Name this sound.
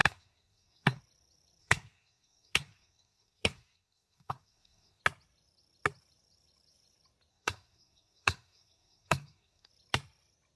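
tool strikes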